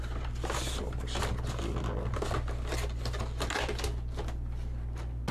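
Irregular light clicks, taps and rustles, with two louder knocks, one past the middle and one just before the end, over a steady low electrical hum.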